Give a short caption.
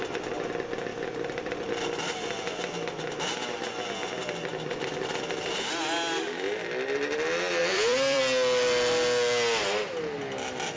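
Drag-racing quad ATV engines revving up and down in repeated sweeps.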